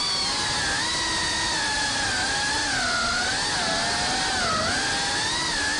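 FPV racing quadcopter's motors and propellers whining loudly and continuously, the pitch wavering up and down as the throttle changes through the turns.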